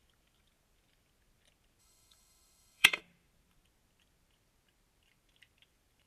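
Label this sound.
feeder box lid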